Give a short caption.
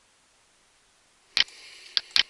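Computer mouse clicking.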